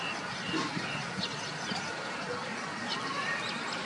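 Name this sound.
outdoor ambience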